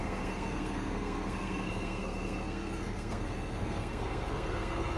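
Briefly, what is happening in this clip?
Heavy diesel engine of a 2000 International 9200i dump truck running at idle, a steady low drone.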